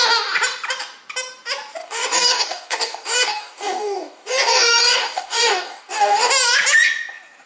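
A six-month-old baby laughing in a string of high-pitched bursts, each rising and falling, with short breaths between them, trailing off near the end.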